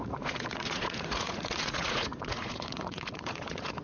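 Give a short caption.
Camp cooking gear being handled on dry leaf litter: a quick run of clicks.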